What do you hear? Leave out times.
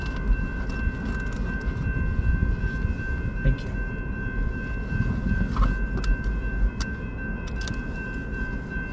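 Railroad crossing warning bell ringing continuously as the signals flash, with a steady low rumble underneath.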